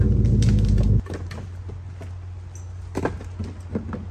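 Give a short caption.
Split firewood being tossed onto a stack in a pickup truck's bed, each piece landing with a sharp wooden knock, about eight in all.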